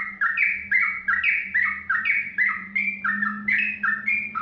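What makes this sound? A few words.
bulbul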